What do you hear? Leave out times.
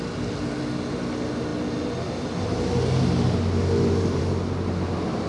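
A motor vehicle's engine running steadily, its pitch shifting slightly now and then.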